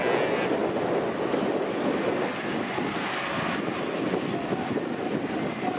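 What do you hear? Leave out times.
Steady drone of heavy truck diesel engines running, continuous throughout.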